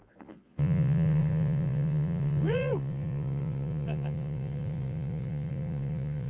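Outboard motor on a small boat under way, running steadily, cutting in suddenly about half a second in after a few soft splashes and knocks. A brief call that rises and falls in pitch sounds over the engine about two and a half seconds in.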